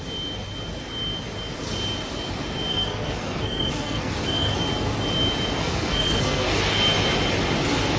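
Steady machinery noise from an automated sheet-metal sorting line, growing slowly louder, with a thin high tone pulsing on and off and a brief hiss about seven seconds in.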